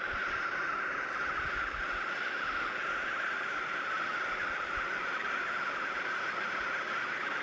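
Handheld propane torch running, its flame jetting steadily against a block of aircrete with an even hiss.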